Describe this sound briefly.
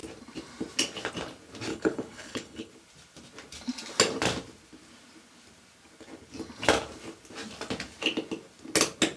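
Close handling noise from hand-fitting small plumbing parts.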